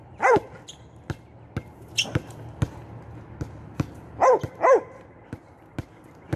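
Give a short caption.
A dog barking in short, quick barks.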